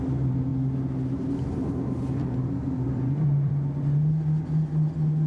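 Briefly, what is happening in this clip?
Twin 450 hp Mercury Racing V8 outboard engines running steadily at cruising speed, heard from the helm of the open boat.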